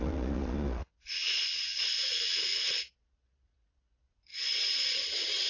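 Cat hissing twice, each hiss about two seconds long, with a silent pause between. Before the first hiss, a low pitched sound over a steady hum cuts off about half a second in.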